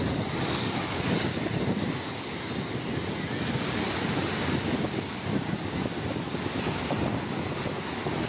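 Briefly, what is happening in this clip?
Wind rumbling and buffeting on the microphone over the rush of small waves breaking and washing up a sandy shore.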